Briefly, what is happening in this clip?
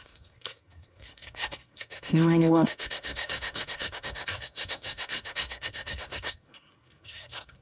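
Cordless DeWalt drill spinning a Polaroid SX-70 motor armature in its chuck while 120-grit sandpaper is held against the commutator, rubbing off the carbon buildup.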